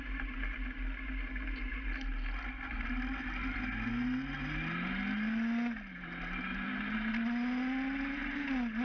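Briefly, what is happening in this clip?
Honda Hornet motorcycle engine heard from the bike, under steady wind rush. Its pitch falls slowly as it rolls off the throttle and slows.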